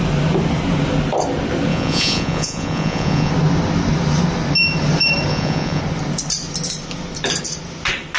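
Dough ball being pressed flat and a wooden rolling pin knocking and rolling on a floured board, with scattered sharp knocks and two short light clinks about halfway. A steady low hum runs underneath.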